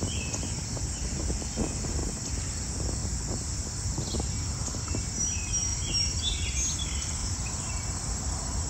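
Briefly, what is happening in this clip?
Steady high-pitched chorus of crickets and other insects in a late-summer field, over a low rumble.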